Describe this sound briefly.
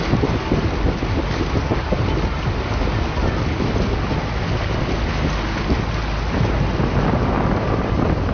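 A car's front wheel ploughing through deep flood water, churning and throwing up a bow wave: a continuous loud rushing splash.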